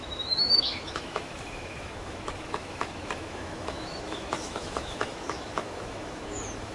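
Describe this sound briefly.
Grey-headed woodpecker pecking at a tree trunk while excavating its nest hole, making irregular light taps. Short bursts of high chirping bird calls come several times.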